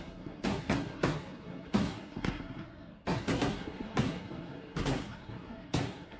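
Aerial fireworks display: shells bursting in a rapid, uneven series of more than a dozen loud, sharp bangs, each trailing off before the next.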